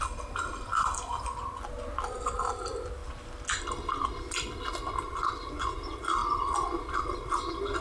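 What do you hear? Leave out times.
A person chewing close to the microphone: a steady run of small wet smacks and crunches of raw bean flowers and rice.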